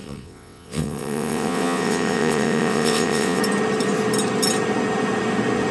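A steady machine hum with a constant drone, cutting in sharply about half a second in after near quiet, with a few faint ticks over it.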